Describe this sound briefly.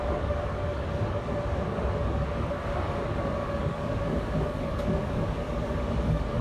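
Berlin U-Bahn G1/1E small-profile train running, heard from inside the car: a low rumble from the running gear under a steady whine.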